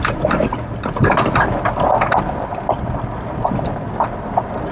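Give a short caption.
Truck heard from inside the cab as it creeps along a rough dirt trail: a low steady drive noise with frequent clicks, knocks and rattles as it works over the bumps.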